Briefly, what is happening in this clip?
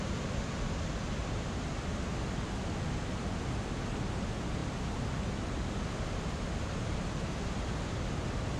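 Mae Klang Waterfall in heavy flow: a loud, steady rush of water pouring over rock ledges.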